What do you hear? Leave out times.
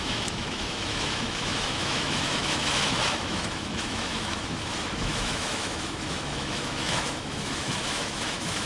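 Heavy rain and strong wind beating on a moving car, heard from inside the cabin, with stronger gusts now and then: the wind and rain of a weak tornado's circulation as the car crosses its path.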